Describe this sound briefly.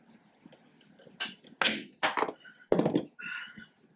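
Metal clinks and clanks of pliers and a brake-shoe return spring against the drum brake shoes and backplate of a 1955 Fordson Major tractor as the spring is worked onto the shoes.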